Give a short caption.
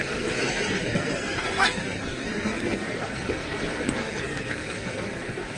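Steady soft wash of a calm sea with a light breeze.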